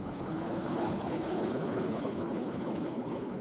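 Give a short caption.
A vehicle passing close by.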